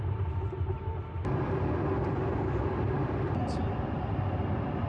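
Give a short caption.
Road and tyre noise heard inside a moving car at motorway speed.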